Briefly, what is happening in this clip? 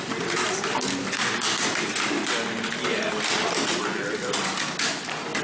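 Babble of many students talking among themselves at once, no single voice standing out, with scattered short clicks and knocks.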